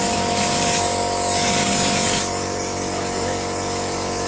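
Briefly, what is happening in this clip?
A hopper spray gun driven by an air compressor spatters decorative plaster onto a wall.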